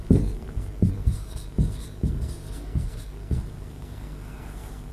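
Marker writing on a whiteboard: a string of short taps and scratchy strokes, about seven in the first three and a half seconds, then quieter.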